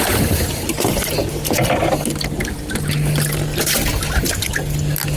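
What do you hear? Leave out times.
Bass being handled in a boat's livewell: water splashing and dribbling with scattered knocks and clatters as fish are lifted and put back.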